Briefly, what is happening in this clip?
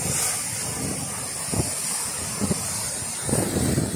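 Choppy sea surf breaking and washing around shoreline boulders, with wind rumbling on the microphone in gusts.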